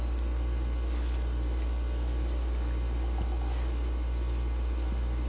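A lemon being squeezed by hand over a plate, with faint small drips and squelches of juice over a steady low hum.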